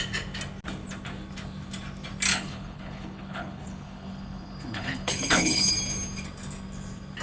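Hollow steel frame tubes of a swing-chair tent being handled and fitted together at a bolted joint: scattered clicks and taps, and a louder metallic clink that rings briefly about five seconds in. A steady low hum runs underneath.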